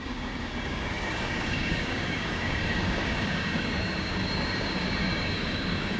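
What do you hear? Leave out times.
Electric locomotive hauling an Intercity train past the platform.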